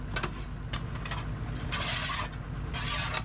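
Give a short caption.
Kobelco SK250LC excavator's diesel engine running steadily while a hand tool makes repeated, irregular scraping and rasping strokes against the steel track frame.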